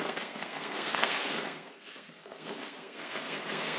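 REI Co-op Flash Air 2 tent fabric and its stuff sack rustling and crinkling as the tent is pulled out of the bag, in two stretches.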